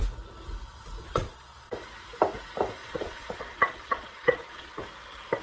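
Wooden spoon scraping cooked meat out of a plastic bowl into a metal cooking pot, with a string of irregular knocks and clicks as the spoon and the meat hit the pot, some ringing briefly.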